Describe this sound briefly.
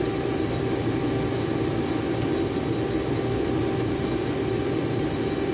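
Steady drone of running machinery, a constant hum with a few fixed tones, with a few faint clicks over it.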